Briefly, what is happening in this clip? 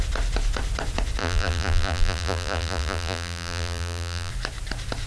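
Fingers flicking a plastic two-barrel syringe of 5-minute epoxy.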